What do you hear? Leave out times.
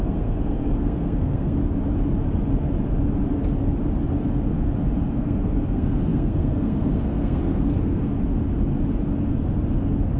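Steady road noise of a car driving through a road tunnel, heard from inside the cabin: an even, low drone of tyres and engine that does not change in level.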